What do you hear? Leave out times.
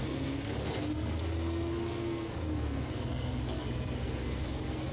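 MAN NL223 city bus's diesel engine running while the bus stands at a stop, heard from inside the cabin as a steady low drone with a few light rattles.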